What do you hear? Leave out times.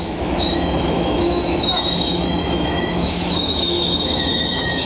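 Amtrak stainless-steel passenger coaches rolling past, a loud, steady rumble of wheels on rail.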